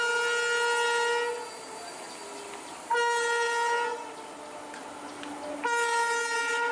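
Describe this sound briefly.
Air horn of an Indian Railways electric locomotive sounding as it runs into the station.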